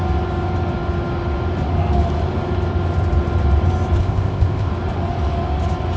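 Inside a moving bus: steady low engine and road rumble, with a faint steady whine of higher tones over it.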